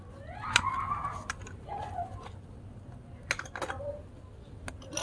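Chickens clucking in the background, with scattered sharp clicks and taps, the strongest just at the start, as the long-nosed lighter is clicked and put down.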